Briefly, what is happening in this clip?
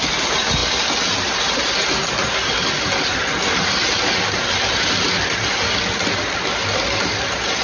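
Hornby OO gauge model train running past on the layout's track: the coach wheels rattle and click steadily over the rail joints.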